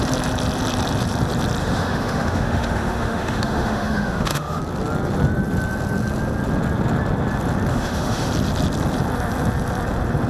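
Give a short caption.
Solowheel self-balancing electric unicycle rolling through rain on a wet road: a steady hiss of the tyre on water under a faint steady hum.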